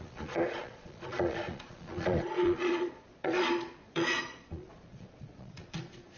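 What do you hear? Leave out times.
Sliced mushrooms sizzling steadily in a nonstick frying pan while a spatula turns them.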